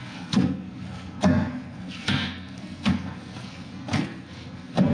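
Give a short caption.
Hands and forearms striking a Wing Chun wooden dummy's wooden arms and trunk.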